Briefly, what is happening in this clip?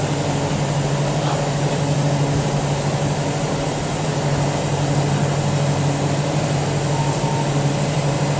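NS Sprinter electric train pulling in and stopping at a platform over a steady low hum.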